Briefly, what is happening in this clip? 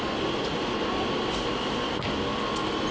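Water running and splashing from hoses onto a wet concrete floor, a steady rushing, with scattered small knocks and clicks.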